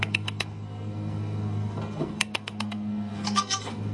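Goats moving about a wooden pen: two quick runs of sharp clicking taps, one at the start and one about halfway through, and a short goat bleat near the end, over a steady low hum.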